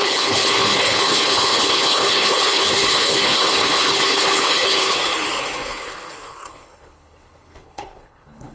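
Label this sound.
hand mixer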